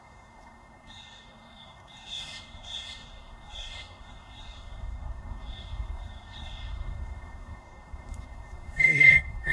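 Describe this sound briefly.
Small birds chirping in short, repeated high calls, with two loud, clear two-note whistles, each a higher note falling to a lower one.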